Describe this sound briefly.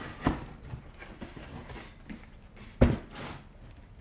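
A cardboard shipping box being opened by hand: a series of sharp knocks and taps against the box.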